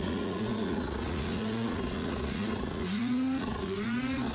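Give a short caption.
Snowmobile engine running as it is ridden, its pitch rising and falling as the throttle is worked.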